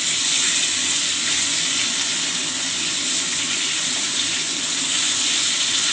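Parshe (gold-spot mullet) shallow-frying in hot mustard oil in a kadai, with a steady, even sizzle as the fish are turned over with a spatula.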